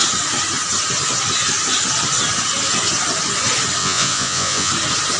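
A steady hiss with a faint high whine, typical of a lit gas stove burner under the kadai. The noodles sliding from the steel colander add only a couple of faint taps.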